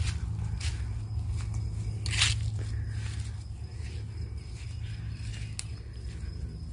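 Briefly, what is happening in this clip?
Footsteps through long grass while walking, heard as scattered, irregular crisp steps and swishes over a steady low rumble on the microphone.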